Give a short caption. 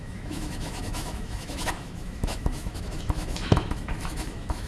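Pencil writing on paper close to the microphone, in many short strokes with small taps throughout.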